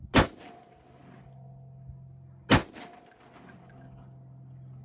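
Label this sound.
rifle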